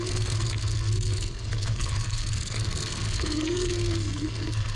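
AOVO electric scooter riding over a rough gravel path: the electric motor's steady whine wavers a little in pitch with speed, over a low rumble of the tyres on the surface. The whine drops out briefly about three and a half seconds in and comes back slightly lower.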